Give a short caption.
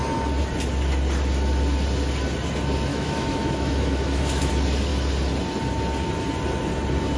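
Steady cabin drone of an aircraft in flight.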